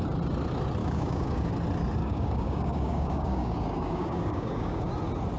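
Road traffic: a motor vehicle's engine running steadily, a low hum under a haze of road noise.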